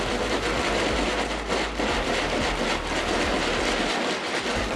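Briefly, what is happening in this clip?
Ice cubes rattling inside a large plastic zip-top bag as it is shaken by hand, a dense, continuous clatter of many small clicks. The shaking churns the salted ice around a sealed inner bag of cream to freeze it into ice cream.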